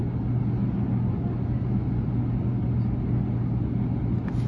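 Steady low hum of room background noise, with a brief faint click near the end.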